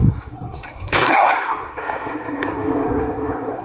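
Two shotgun shots at a thrown clay target: a sharp report about a second in that trails off over about a second, then a second report near the end.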